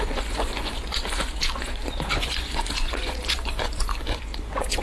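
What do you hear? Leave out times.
Close-miked eating of stir-fried glass noodles with egg and peppers.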